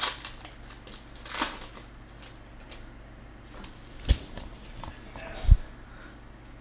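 A Pokémon booster pack's foil wrapper crinkling as it is torn open, followed by the rustle and slide of trading cards being handled. Two dull thumps, the loudest sounds, come about four and five and a half seconds in.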